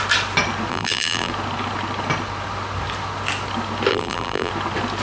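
A few light, scattered clinks of cutlery against plates and dishes, the loudest about a second in.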